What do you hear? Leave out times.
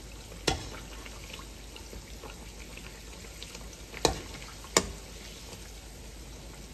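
Falafel deep-frying in hot oil, a faint steady sizzle, with a few light clicks of a metal slotted spoon against the pan.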